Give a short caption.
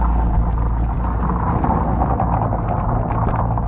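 Maserati Quattroporte's V8 running at idle, a steady low rumble, as the car creeps forward.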